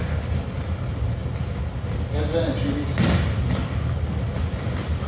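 One sharp smack of a padded boxing glove landing a punch about three seconds in, over a steady low rumble.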